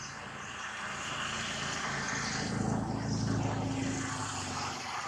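Low engine drone passing by, growing to its loudest about three seconds in and then fading.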